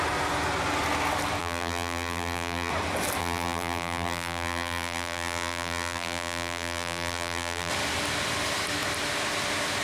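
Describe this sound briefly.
Parade vehicles' engines running steadily, a fire engine and a pickup towing a float among them.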